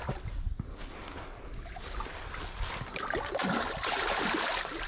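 A hooked fish thrashing and splashing at the water's surface, in a burst at the start and again about three and a half seconds in.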